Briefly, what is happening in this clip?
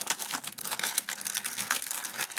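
Clear plastic packaging crinkling and rustling as it is handled by hand, a dense, continuous crackle.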